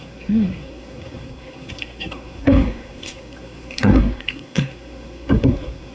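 A person chewing hot food with wet mouth sounds and a short hummed "mm" near the start, then three loud puffs of breath blown out between about 3 and 6 seconds in, from food that is too hot in the mouth.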